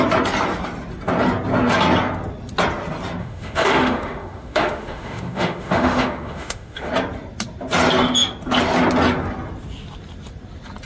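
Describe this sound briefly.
Irregular wooden knocks and clunks, some loud, as split oak firewood is handled and fed into the steel firebox of an offset smoker.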